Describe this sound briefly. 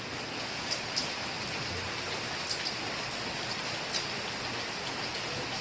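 Steady rain falling, an even hiss with many small sharp drop ticks scattered through it.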